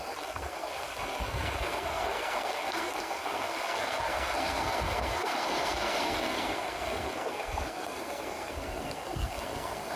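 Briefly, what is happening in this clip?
Sea water washing and gurgling over a rocky shoreline of black stones.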